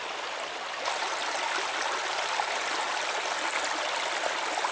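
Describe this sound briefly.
Shallow stream running over stones.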